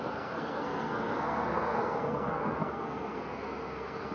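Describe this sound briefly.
A vehicle passing by.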